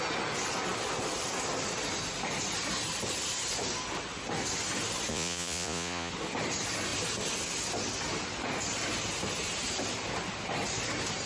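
Automatic cartoning machine for surgical face masks running, a steady mechanical clatter with sharp clicks and knocks about once a second as it forms and fills cartons.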